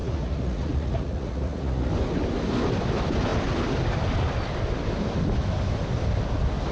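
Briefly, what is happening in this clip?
Waves breaking and washing against the granite boulders of a jetty, under a steady low rumble of wind buffeting the microphone.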